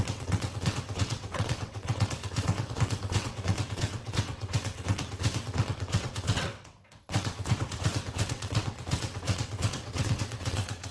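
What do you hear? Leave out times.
Speed bag being punched in a rapid, even rattle of thuds as it rebounds off its overhead platform.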